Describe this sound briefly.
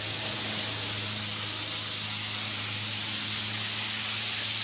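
Traffic passing on a rain-soaked road in heavy rain: a steady hiss of rain and tyres on wet asphalt, with the engines of passing cars and motorcycles running underneath.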